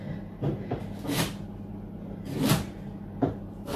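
Chef's knife chopping celery sticks on a wooden chopping board: a crisp cut ending in a knock on the board, about six strokes at an uneven pace of roughly one every half second to second.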